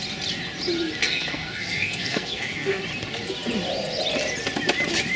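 Small birds chirping faintly outdoors: short, quick, gliding high notes in irregular bursts, with a few faint clicks.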